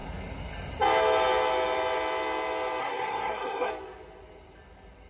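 A freight locomotive's air horn sounds one long blast of about three seconds, a chord of several notes, over the low rumble of a train. The horn cuts off sharply and a quieter rumble goes on.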